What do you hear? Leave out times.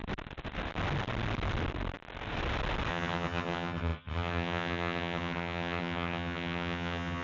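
Loud hiss and static from an analogue 5.8 GHz FPV video link's audio channel, recorded by the DVR on the goggles. It is steady, with a dozen or so sudden short dropouts to near silence.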